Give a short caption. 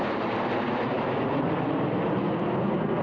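Loud, steady jet noise from a formation of General Dynamics F-111 swing-wing jets flying past, their twin TF30 turbofan engines running at display power.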